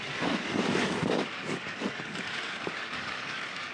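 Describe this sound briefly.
HO scale model train with an Illinois Central 2-8-2 steam locomotive running on the track: a steady mechanical rattle of the motor, gears and wheels.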